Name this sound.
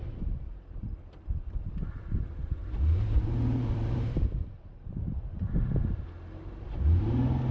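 car engine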